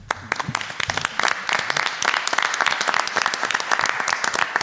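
Applause from a small group of people clapping, a dense patter of hand claps that starts suddenly, builds over the first second or so and dies away near the end.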